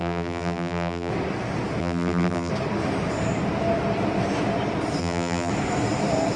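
MTR M-train electric multiple unit running through the Island Line tunnel: a steady rumble of wheels on rail with running noise from the car. A thin high wheel squeal comes in about four and a half seconds in as the sound grows slightly louder.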